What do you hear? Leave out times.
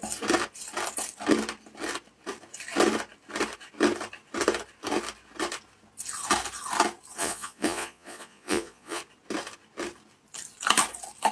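Ice being bitten and chewed close to the mouth.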